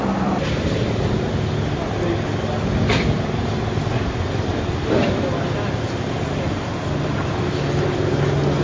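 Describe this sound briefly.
A steady engine hum, like a large vehicle running nearby, under background voices, with a few sharp clicks.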